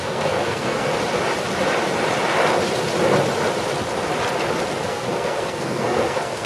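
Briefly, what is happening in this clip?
Lava fountaining from a volcanic vent: a continuous rushing noise full of crackling spatter from falling lava clots, with several brief louder surges.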